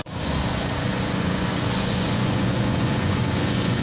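A vehicle engine running steadily with a low hum, after a brief dropout of the sound just after the start.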